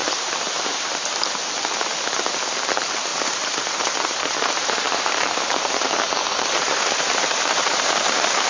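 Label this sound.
rain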